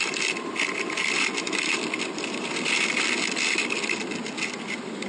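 Clear plastic bag crinkling and crackling as it is handled and opened; the crinkling dies away near the end.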